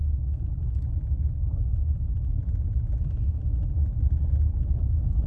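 Steady low rumble of a car driving, heard from inside the cabin; it cuts off abruptly near the end.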